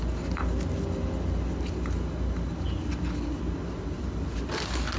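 Plastic and card packaging of a Hoya UX lens filter being handled and opened: a few separate small clicks, then a short crinkling rustle near the end, over a low steady hum.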